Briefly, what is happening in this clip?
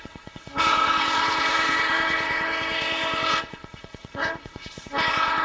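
Train air horn sounding the long-long-short-long grade-crossing signal.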